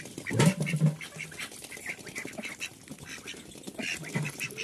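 Ducks quacking around a feed bowl, with a loud low call just before a second in and a shorter one past four seconds, over a busy patter of small clicks from bills pecking and dabbling at the grain and water.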